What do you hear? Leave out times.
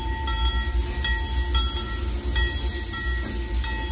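Steam locomotive running, heard from inside the cab: a heavy, steady rumble.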